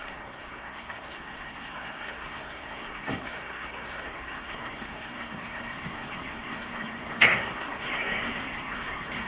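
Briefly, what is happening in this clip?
Sliced mushrooms sizzling and bubbling in a frying pan just after fish sauce has been poured in, a steady hiss that grows slowly louder.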